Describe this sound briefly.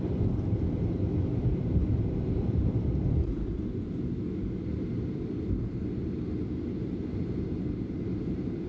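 Boeing 737-800 airliner heard from inside the cabin: a loud, steady low rumble of engines and airflow.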